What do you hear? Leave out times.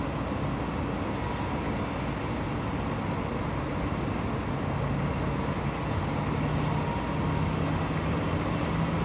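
Steady rumble of road traffic from a busy multi-lane highway, with low engine hums from passing vehicles swelling and fading.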